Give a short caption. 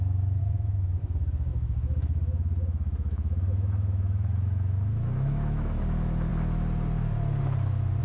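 Polaris General XP 1000 side-by-side's parallel-twin engine running as it drives slowly, heard from the cab. Its pitch shifts with speed.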